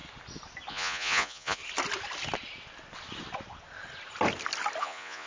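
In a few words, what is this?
canoe paddle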